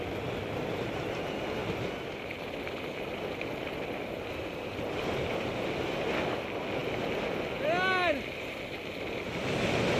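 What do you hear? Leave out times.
Wind rushing over the camera microphone on a fast mountain-bike descent of a gravel road, with the rumble of tyres on gravel.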